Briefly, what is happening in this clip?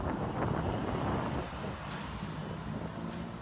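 Motor traffic passing on a town street, heard from a moving bicycle, with wind rumbling on the microphone.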